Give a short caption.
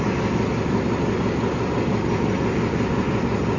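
Steady rumble of a diesel passenger train standing at the platform with its locomotive idling, waiting to be passed.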